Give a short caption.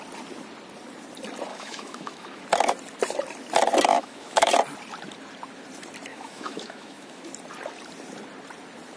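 Stand-up paddleboard paddle dipping and pulling through calm sea water.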